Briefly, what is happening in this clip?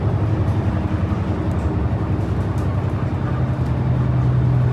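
Inside the cabin of a New Flyer Xcelsior XD40 diesel bus with a Cummins L9 engine and Allison B400R transmission.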